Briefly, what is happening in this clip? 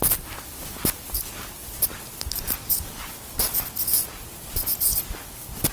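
Scattered sharp clicks and light rustling.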